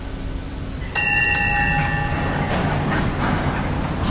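A small metal bell, the sacristy bell, struck twice about half a second apart, its clear tones ringing on and fading. The bell signals the start of Mass as the priest enters.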